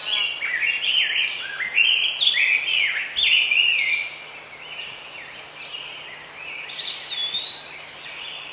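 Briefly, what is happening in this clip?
Wild birds calling and singing.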